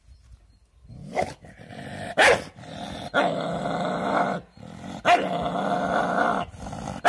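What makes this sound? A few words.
dog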